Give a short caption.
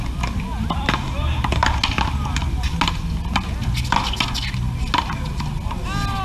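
Paddleball rally.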